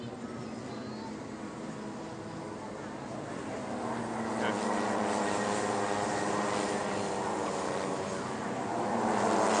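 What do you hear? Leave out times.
A pack of Rotax Micro Max two-stroke cadet kart engines racing, several engines at once with pitches rising and falling through the gears and corners.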